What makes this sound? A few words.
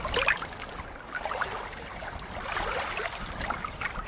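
water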